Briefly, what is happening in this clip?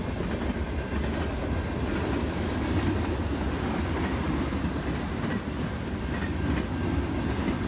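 Freight train horn sounding at a grade crossing.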